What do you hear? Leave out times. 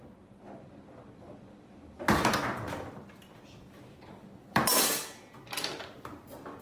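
Foosball table play: hard clattering knocks of the ball and rods against the table.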